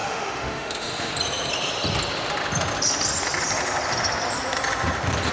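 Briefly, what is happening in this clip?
Basketball bouncing on a court during a game: a few dull thumps, with high squeaks over them.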